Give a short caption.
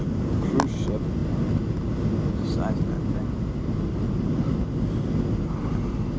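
Cabin noise of a Boeing 737 on final approach, heard from a window seat beside the wing: a steady low roar of engines and airflow with the flaps extended.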